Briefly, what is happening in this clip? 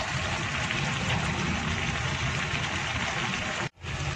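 Coconut-milk stew of jackfruit and shrimp simmering in a pan on the stove, a steady bubbling hiss broken by three short gaps.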